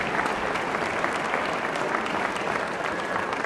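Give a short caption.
Concert audience applauding steadily after a marimba ensemble performance, with a few cheers from the crowd.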